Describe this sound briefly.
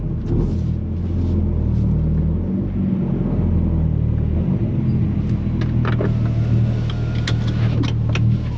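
B58 turbocharged inline-six of a manual A90 Toyota Supra with an AWE Touring Edition exhaust, driving.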